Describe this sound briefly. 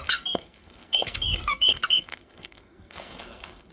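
A dog's duck squeaker toy squeaking in repeated short bursts as the puppy bites and chews it.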